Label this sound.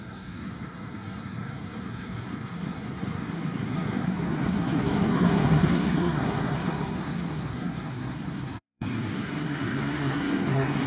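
ambient noise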